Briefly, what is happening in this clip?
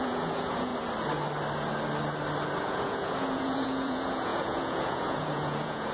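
Steady rush of water pouring out of a water-slide tube into a splash pool.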